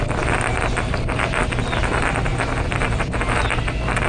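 Wooden spinning top (trompo) spinning on its tip on a rough concrete floor: a continuous scratchy rasp full of rapid little clicks.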